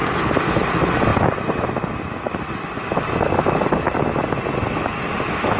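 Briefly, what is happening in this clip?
Honda scooter's engine running as it rides off along a road.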